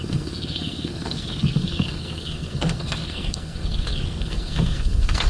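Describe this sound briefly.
Hands scooping and squeezing wet mud in a plastic tarp sack.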